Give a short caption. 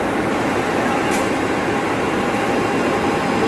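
Electric motor-driven water pump running with a steady, even mechanical noise, with water spraying from a fitting on the pump.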